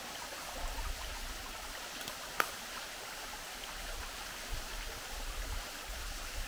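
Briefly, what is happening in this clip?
Steady rush of a small forest stream running over rocks, with a few faint clicks.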